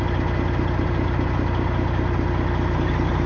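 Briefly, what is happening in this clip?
Semi truck's diesel engine running at low, steady revs while the truck backs into a loading dock.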